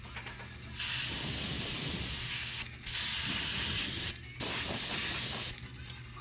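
Airbrush spraying paint in four short bursts of hiss, each about one to two seconds long, over a steady low hum.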